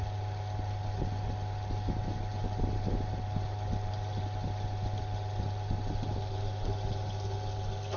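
Benchtop drill press running steadily while its bit cuts a 6.3 mm tapping-size hole through a stainless steel part, with irregular scraping ticks from the cut. A brighter hiss joins near the end as the drill comes through the metal.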